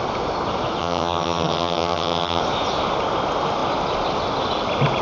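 Wind blowing over the eagle-nest camera's microphone, a steady rushing noise, with a single brief thump about five seconds in.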